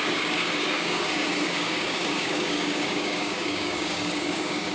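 Electric blender running steadily, blitzing macadamia nuts, nutritional yeast, lemon juice and a little water into a crumbly nut cheese: an even whirring rush over a constant motor hum.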